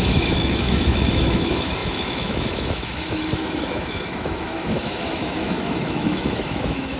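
Old Mack rear-loader garbage truck driving off, its diesel engine running and fading as it pulls away, with a few short squeals from the truck.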